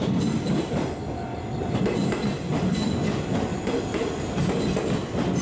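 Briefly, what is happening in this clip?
Electric train, the 485 series EMU, rolling slowly through station pointwork: dense, irregular clicking of wheels over rail joints and switches above a low rumble.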